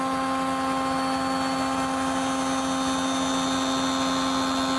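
Acrylic edge polishing machine running: its motor-driven polishing wheel spins with a steady, unchanging hum and whine as the head travels along a clamped acrylic edge.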